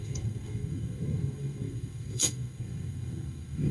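A disposable lighter struck once, a single sharp click about two and a half seconds in, to light a flame for melting the frayed end of the claw string. A fainter tick comes near the start.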